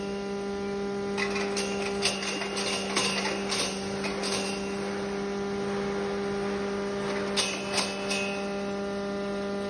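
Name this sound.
grinder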